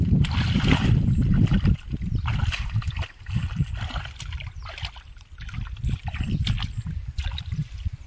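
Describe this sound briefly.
Hands sloshing and splashing in shallow muddy water while groping for fish.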